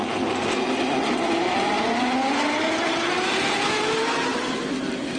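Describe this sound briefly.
Ride-on 5-inch gauge miniature locomotives running on garden track, heard in several short takes.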